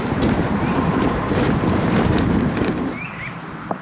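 Bicycle tyres rolling over a leaf-covered dirt forest track, a rough crackling rush mixed with wind on the microphone. About three seconds in it gives way to a much quieter hush, with a couple of faint chirps and one sharp click near the end.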